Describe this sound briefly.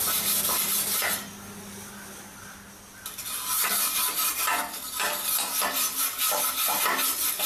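Hand wire brush with steel bristles scrubbed rapidly back and forth on the steel of a grader blade, scraping off paint and dirt to leave clean metal for welding.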